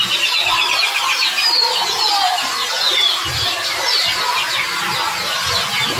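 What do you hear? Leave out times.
High-pitched animal calls: many short chirping notes rising and falling.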